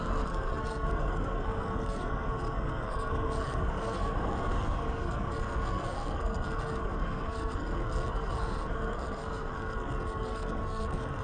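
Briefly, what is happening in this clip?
Electric motor and propeller of a Micro Interceptor RC plane whining at a steady pitch, heard through its on-board camera, with wind rumbling over the microphone in 11 mph wind.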